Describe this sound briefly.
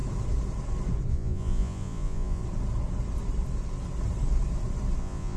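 Steady low rumble of a moving road vehicle: engine and tyre noise while driving along.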